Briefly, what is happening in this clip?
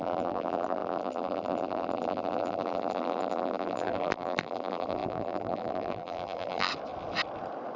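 Skateboard wheels rolling on an asphalt path: a steady, loud rolling roar with a few scattered clicks from the board over small bumps.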